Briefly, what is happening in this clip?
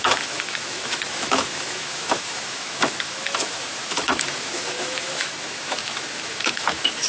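Scattered light clicks and taps at an irregular pace, with a few sharper ticks standing out.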